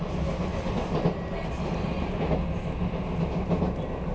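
Izukyu electric train running along the line, heard from inside the passenger car: a steady low rumble of wheels and motors.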